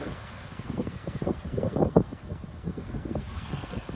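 Wind buffeting the microphone in irregular gusts over small waves washing onto a sandy beach.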